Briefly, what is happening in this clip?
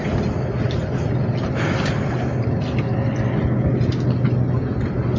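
A motor running with a steady low hum.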